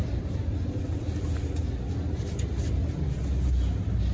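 Low, steady rumble of street traffic, growing louder near the end.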